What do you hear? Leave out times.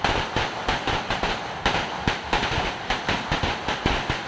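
A sawa, a long Philippine string of firecrackers hung on a pole, going off in a continuous, rapid crackle of bangs.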